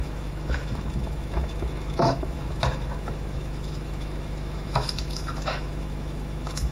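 A few faint, scattered knocks and taps of vegetables and a knife being handled on a stone worktop and a plastic chopping board, the loudest a single knock about one and a half seconds in, over a low steady hum.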